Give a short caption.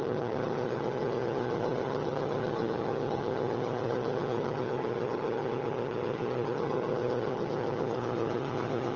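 Metal lathe running under power with a steady motor and gearbox hum as it turns a hardened steel axle against a carbide insert, taking about a twenty-thousandths cut off the old splines.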